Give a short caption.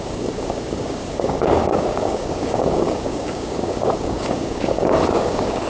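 Fireworks going off.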